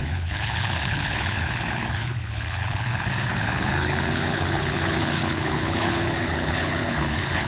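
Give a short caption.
Several demolition derby cars' engines running together, revved up and down over and over, their pitch rising and falling in repeated sweeps above a steady low rumble.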